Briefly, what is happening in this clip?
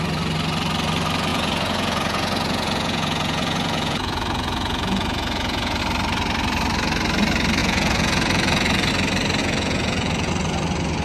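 Massey Ferguson tractor's diesel engine running steadily.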